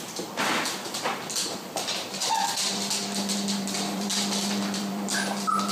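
Young puppy giving a few short, high whimpering squeaks near the end, over scattered ticks and taps of small paws and claws on a hard laminate floor, with one louder knock just under half a second in. A steady low hum comes in about two and a half seconds in.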